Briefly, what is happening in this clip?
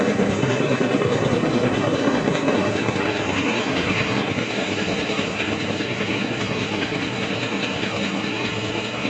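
Two-colour printing tissue napkin making machine running.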